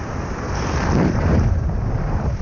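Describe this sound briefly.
Wind noise from airflow buffeting a skydiver's body-worn camera microphone during flight under an open parachute canopy.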